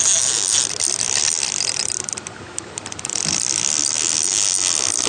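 Abu Garcia Revo MGX baitcasting reel clicking with a fast, fine ticking while a hooked fish is fought. It stops for about a second midway, then starts again.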